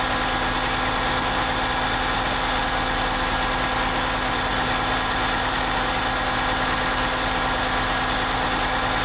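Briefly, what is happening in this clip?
Concrete pump truck's diesel engine running at a steady speed.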